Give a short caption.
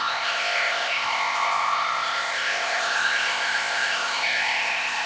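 WEN benchtop thickness planer running with a board feeding through.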